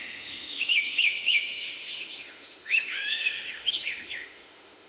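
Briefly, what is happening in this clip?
Birds singing: overlapping quick chirps and fast trills, with runs of notes that fall in pitch, broken by a few short lulls.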